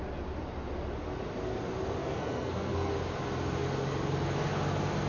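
Exhaust note of a Subaru Impreza S-GT's turbocharged EJ20 flat-four running at idle, heard at the tailpipe; the engine note grows slightly louder in the second half.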